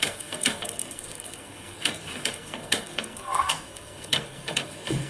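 Metal spatula scraping and tapping on a flat griddle (tava) as a butter-fried sandwich is pressed and turned, in short irregular clicks over a faint sizzle of frying butter.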